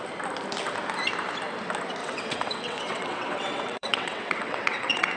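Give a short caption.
Table tennis balls clicking off bats and tables in a large hall, from several tables at once, over a steady murmur of room noise.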